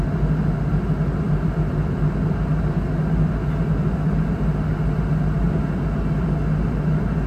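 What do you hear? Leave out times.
Steady drone inside the cabin of a Boeing 717-200 airliner, from its rear-mounted Rolls-Royce BR715 turbofans and the rush of air. It is an even, unchanging noise with a strong deep hum.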